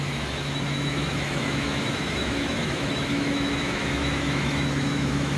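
Steady drone of running machinery in a chiller plant room, a low hum with a second, slightly higher hum coming in about three seconds in.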